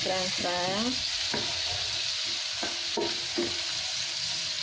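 Sliced shallots and garlic sizzling steadily in hot oil in a wok, stirred with a wooden spatula that scrapes the pan in several short strokes.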